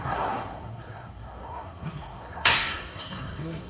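A single sharp metallic clank about two-thirds of the way in, typical of gym weights being set down or knocked together, with a brief faint ring after it, over low background voices.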